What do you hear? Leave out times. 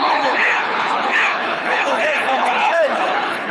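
Spectators and coaches at a wrestling mat shouting and calling out to the wrestlers, many voices overlapping over the hubbub of a crowded arena.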